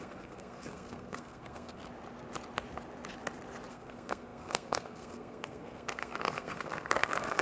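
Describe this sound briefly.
Paper leaflet and a small cardboard toy-car box being handled: scattered light clicks and taps.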